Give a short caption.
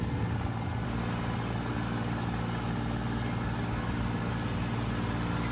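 John Deere 750 compact tractor's three-cylinder diesel engine running steadily under load while mowing.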